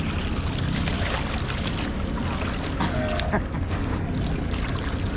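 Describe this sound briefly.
Steady wind rumble on the microphone over water washing against a boat's hull at sea.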